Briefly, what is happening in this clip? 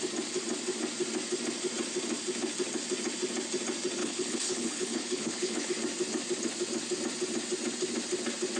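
Weeden No. 34 toy live steam engine running, its cylinder exhausting in a fast, even chuff with a hiss of steam.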